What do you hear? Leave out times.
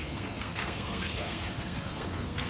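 Hummingbird calls.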